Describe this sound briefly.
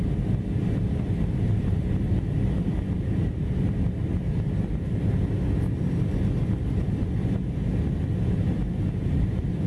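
Airbus A320 cabin noise in flight: the steady, deep roar of the engines and airflow heard from a seat behind the wing.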